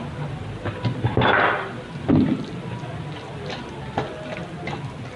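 Kitchen handling sounds of a bowl and utensils: a short knock at the start, then two louder knocks or clatters about one and two seconds in. Faint soft ticks follow as a hand mixes flour into a wet sardine and cabbage mixture in a plastic bowl.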